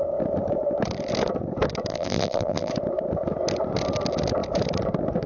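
Bicycle rolling across a wooden trestle deck, heard through a camera mounted on the bike: a steady rumbling hum with rapid knocks from the planks, and bursts of hissing rattle from about half a second in until near the end.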